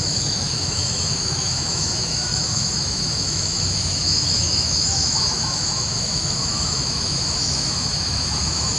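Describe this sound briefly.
Steady, high-pitched chorus of insects droning without a break over a low steady rumble.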